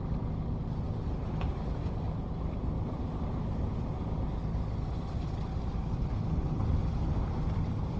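A cruising sailboat motoring under way: the steady hum of its engine under the rush of water along the hull, with wind buffeting the microphone.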